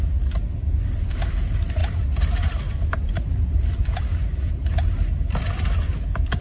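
Stihl 4-MIX four-stroke engine running steadily with its valve cover off and the freshly adjusted valves working, a steady low rumble with a sharp tick every second or so.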